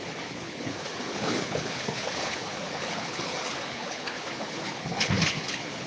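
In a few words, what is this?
waves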